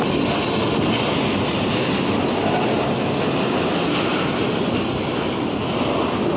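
Double-stack intermodal well cars rolling past close by: the steady noise of steel wheels running on the rails, a little louder right at the start.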